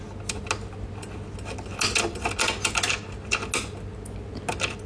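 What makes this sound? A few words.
binder attachment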